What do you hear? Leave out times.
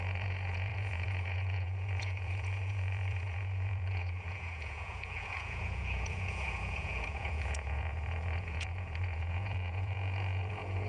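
Small boat's motor running steadily under load as the hull pushes up a narrow reed-lined ditch.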